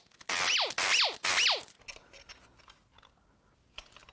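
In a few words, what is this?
power driver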